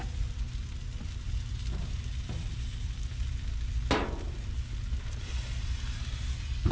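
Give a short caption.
Chicken sizzling on a gas grill, with light clicks of tongs on the grate.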